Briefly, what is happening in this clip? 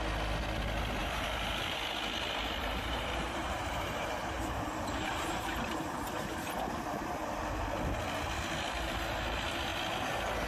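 Heavy diesel engines of an excavator and dump trucks running steadily while the excavator loads a truck.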